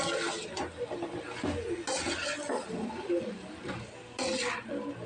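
Metal spatula stirring and scraping chicken pieces around a stainless steel kadai, mixing in chilli and coriander powder. Three loud scrapes against the pan come roughly two seconds apart, with softer scraping between.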